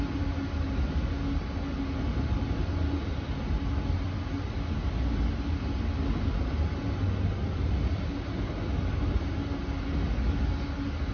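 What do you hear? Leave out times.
Freight train of autorack cars rolling past at speed.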